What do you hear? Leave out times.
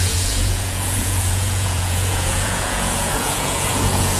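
City street ambience.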